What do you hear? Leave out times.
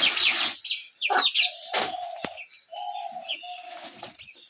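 Chicks peeping in quick, high chirps while they feed with their hen.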